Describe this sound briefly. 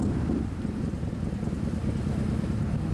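Classic Pontiac GTO's V8 rumbling at low speed as it creeps past in slow traffic.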